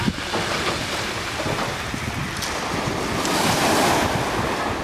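Small Pacific waves breaking and washing up a pebble beach, the wash swelling to its loudest about three to four seconds in. Wind buffets the microphone throughout.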